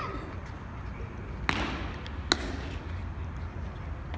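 Two sharp knocks less than a second apart, typical of a baseball smacking into a leather glove, over a steady low background hum.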